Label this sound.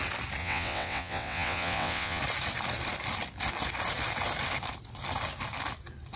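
plastic bag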